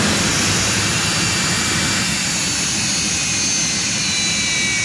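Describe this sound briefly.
Jet dragster's turbine engine running.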